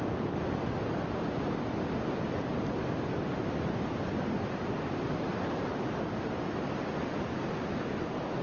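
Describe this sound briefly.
Ocean surf breaking and washing ashore, a steady, even rush of noise.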